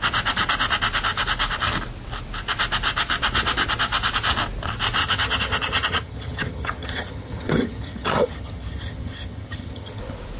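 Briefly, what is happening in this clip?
Small hand file rasping on a laser-cut wooden ring, enlarging a notch that was cut too tight.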